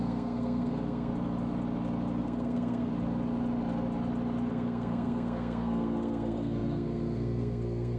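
Lamborghini Huracán Performante's V10 engine idling steadily, with a quick rev that rises and falls back near the end.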